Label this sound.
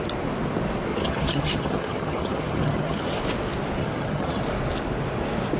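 frying pan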